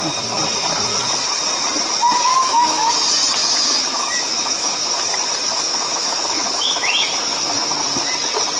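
A steady, high chorus of insects buzzing, with a few short wavering chirps about two seconds in and a couple of quick rising chirps near the end.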